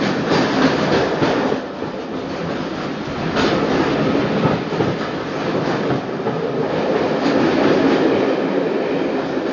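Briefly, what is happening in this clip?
Train passing on a heritage line.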